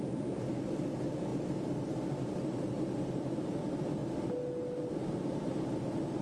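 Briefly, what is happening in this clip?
Steady cabin noise inside a Boeing 757-200 in flight: engine and airflow noise with a low hum.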